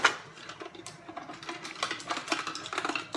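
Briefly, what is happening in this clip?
Rapid mechanical clicking and rattling from a handheld chicken-shaped kitchen gadget being worked.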